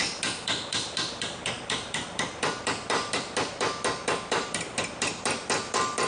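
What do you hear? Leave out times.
A hammer beating a small steel sheet-metal patch into shape.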